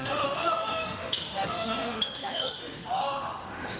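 Sounds of a basketball game in a gym: a basketball bouncing on the hardwood court, with players and spectators calling out.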